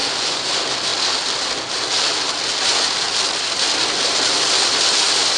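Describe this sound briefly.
Heavy rain on a moving car's windshield and body, with the hiss of wet road spray, heard from inside the car.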